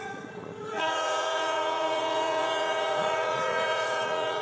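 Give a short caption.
Diesel locomotive of an MBTA commuter train sounding its multi-note air horn for a grade crossing.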